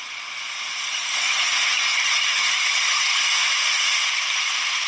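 Steady rushing hiss of steam and cooling water at an RS-25 rocket engine test stand as the engine shuts down, swelling about one and a half seconds in.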